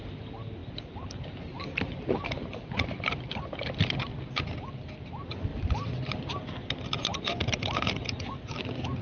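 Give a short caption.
Light water splashing and scattered small clicks from a hooked snakehead at the surface and the line being handled.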